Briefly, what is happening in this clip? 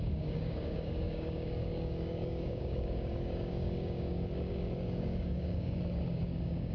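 Suzuki motorcycle engine running under way, heard from the bike with wind rushing over the microphone.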